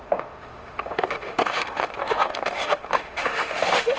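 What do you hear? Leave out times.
Handling noise from a camera phone being moved about: rustling and scraping with scattered sharp clicks and knocks.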